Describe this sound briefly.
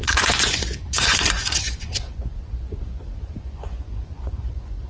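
Lop-eared rabbit's claws scraping and scratching at a wooden floor as it digs, in two bouts of rapid scratching.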